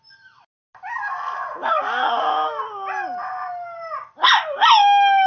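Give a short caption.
Chihuahua howling.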